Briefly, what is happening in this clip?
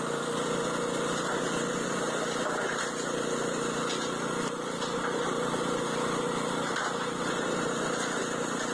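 Vintage Jaeger cement mixer running steadily: its small engine chugs while the drum turns a gravelly concrete mix, with occasional knocks as the mix tumbles.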